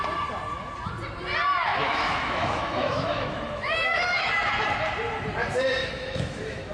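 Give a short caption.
Young players and spectators shouting and calling out during a soccer game in a large indoor sports hall, the voices echoing. A few sharp thuds of the ball being kicked cut through.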